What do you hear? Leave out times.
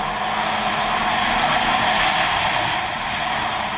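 Snowmobile engine running while riding along a snowy trail, mixed with a steady rush of wind and track noise on the camera.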